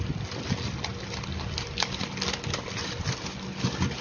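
Clear plastic packaging bag crinkling and rustling as hands work it open, with many small sharp crackles.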